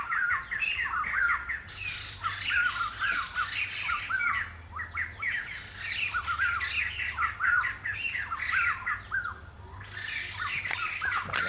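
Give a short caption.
Many birds squawking and chirping continuously, short calls overlapping thickly.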